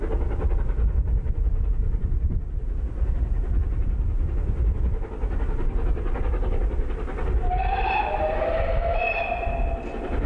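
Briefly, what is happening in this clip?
Steam train running past with a heavy, continuous low rumble.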